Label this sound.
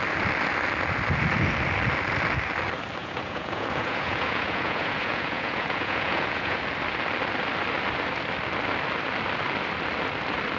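rain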